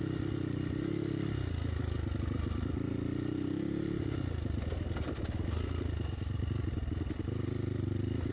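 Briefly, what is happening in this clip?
Kawasaki KLX 140G dirt bike's single-cylinder four-stroke engine running under load on a trail, revs rising and falling over and over as the throttle is opened and closed.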